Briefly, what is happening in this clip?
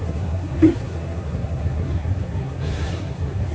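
A steady low machine hum.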